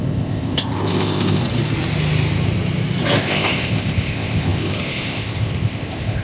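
Shiang Wang industrial sewing machine stitching binding tape onto a mattress edge: a steady motor hum, with rapid needle chatter that starts about half a second in and eases off near the end.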